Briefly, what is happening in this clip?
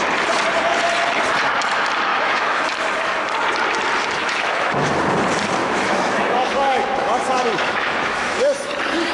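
Indoor ice rink practice noise: a steady wash of sound with faint distant voices and calls through it.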